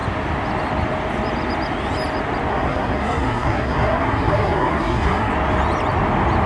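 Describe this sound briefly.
Jet engines of a twin-engine airliner at takeoff thrust just after lift-off, a steady jet roar with one steady tone running through it as it climbs away.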